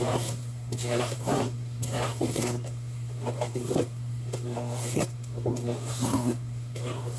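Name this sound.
hairbrush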